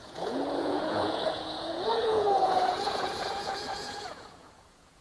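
Joysway Mad Flow F1 V3 RC speedboat's brushless electric motor whining as it runs across the water. The pitch steps up about two seconds in as the throttle is opened, then the sound dies away about four seconds in.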